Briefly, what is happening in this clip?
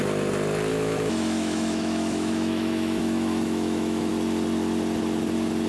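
Small piston engine running on a test stand.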